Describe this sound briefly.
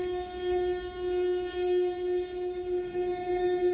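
An Indian express train running through at speed.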